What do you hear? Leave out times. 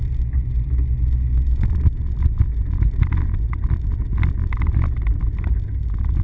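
Low, steady engine rumble of an off-road vehicle driving slowly over a dirt lot, heard from on board.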